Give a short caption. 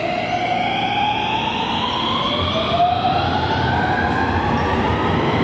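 Rapid Marine Liner electric train (223 series 5000 subseries with a 5000 series unit) pulling away from the platform.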